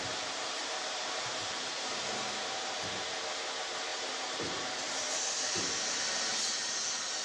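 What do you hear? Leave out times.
Steady rushing noise of running tobacco-processing machinery, with a few dull low knocks scattered through it.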